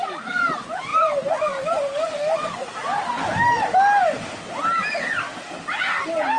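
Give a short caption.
A group of bathers shouting and whooping in high voices.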